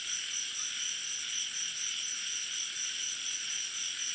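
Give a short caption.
Steady chorus of crickets and frogs, a continuous high trilling that never pauses.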